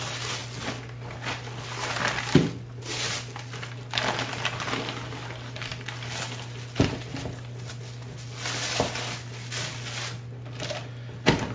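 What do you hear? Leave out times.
White butcher paper crinkling and rustling as a wrapped package of meat is opened and handled by hand, with a few sharp knocks as the ribs and package meet the countertop.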